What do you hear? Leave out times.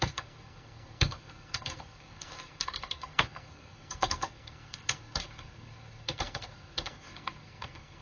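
Computer keyboard being typed on.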